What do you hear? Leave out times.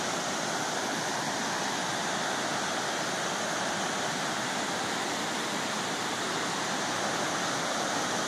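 Waterfall cascades rushing steadily over limestone ledges into a pool, growing slightly louder over time.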